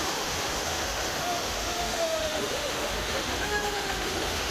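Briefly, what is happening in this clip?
Heavy rain mixed with hail pouring down onto a wet paved platform: a loud, dense, unbroken hiss that starts abruptly just after the opening, with faint voices behind it.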